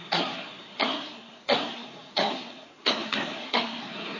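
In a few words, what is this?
pencil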